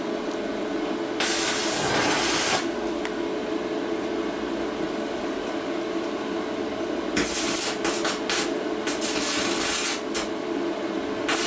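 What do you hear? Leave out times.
Electric arc welding on a steel drum.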